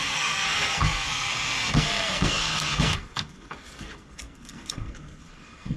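A cordless drill-driver runs for about three seconds with a steady whine and a few clicks, tightening the screws that hold a floodlight fixture to its box. Then come lighter clicks as the plastic lamp heads are moved by hand.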